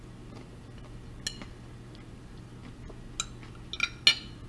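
A metal fork clicking against a plate a few times, the loudest click near the end, over a faint steady low hum.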